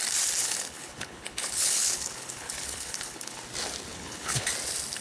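Rustling and scraping of soil and dry leaf litter as hands dig out an underground wasp nest, in short crackly bursts: the loudest right at the start, another about one and a half seconds in, and one near the end.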